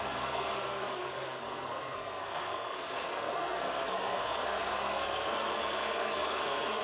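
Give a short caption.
Heavy diesel engine idling steadily.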